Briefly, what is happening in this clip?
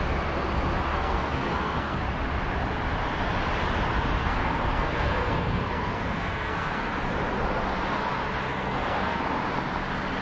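Steady city road traffic: cars passing on a busy multi-lane street, a continuous rush of tyres and engines that swells as vehicles go by.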